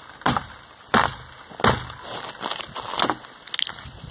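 Hatchet chopping into the trunk of a small standing dead tree: four sharp strikes roughly two-thirds of a second apart, then a pause and a couple of lighter knocks near the end.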